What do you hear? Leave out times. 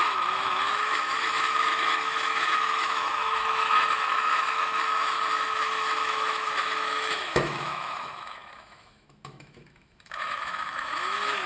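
The toy yacht game's hand-held blower fan whirring.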